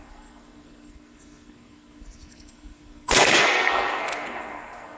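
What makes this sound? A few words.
revolver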